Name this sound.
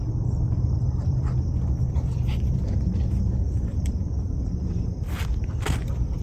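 footsteps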